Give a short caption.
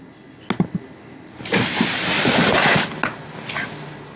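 Scattered sharp clicks of a computer mouse and keyboard, some single and some in quick pairs or runs of three or four.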